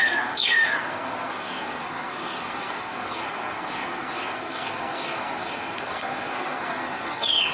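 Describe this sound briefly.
Northern cardinal singing: four phrases, each a quick run of five or six clear whistled notes that slide sharply downward.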